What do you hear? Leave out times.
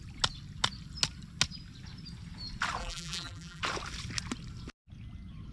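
Water sloshing in a shallow pond as branch stakes are worked into it.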